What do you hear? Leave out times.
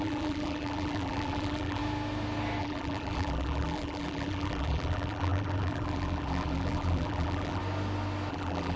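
Concrete pipe making machine running: a steady motor hum with a gritty rattling noise over it. The hum's pitch steps up and down a few times.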